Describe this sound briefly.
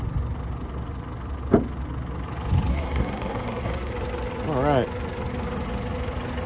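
Honda DOHC VTEC four-cylinder engine of a 1999 Accord wagon idling steadily, with several sharp knocks of the car's doors and latches.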